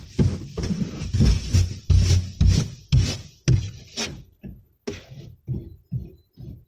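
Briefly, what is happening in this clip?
Snow being cleared off a car windscreen, heard from inside the car: quick scraping and knocking strokes on the glass, in spells with short pauses between them.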